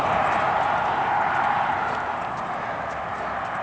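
Steady road noise from traffic on a two-lane highway, slowly fading over the few seconds.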